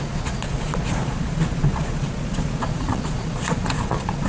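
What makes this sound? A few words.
paper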